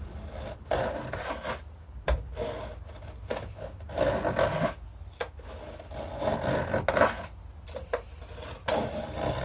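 Small hand plane shaving a wooden mandolin brace in irregular rasping strokes, chamfering it down to a triangular profile.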